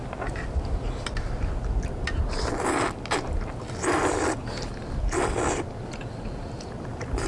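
Close-miked eating sounds from a person at a mukbang meal: about five loud, noisy bursts of about half a second each, with small clicks between them.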